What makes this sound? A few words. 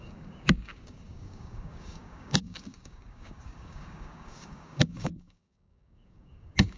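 axe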